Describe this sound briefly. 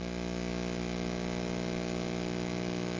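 Steady electrical mains hum with a stack of evenly spaced overtones and a light hiss, picked up in the recording's audio chain.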